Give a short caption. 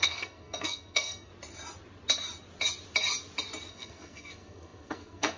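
A metal utensil clinking and scraping against stainless-steel cookware as roasted dry coconut is tipped into a steel mixer jar. About ten irregular clinks with a ringing tone.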